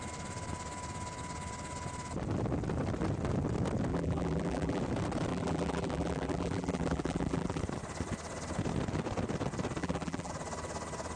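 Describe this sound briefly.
Military jet and helicopter turbine engines running on a ship's flight deck: a dense, steady rush of engine noise with high whining tones. The sound changes abruptly several times as one clip gives way to the next.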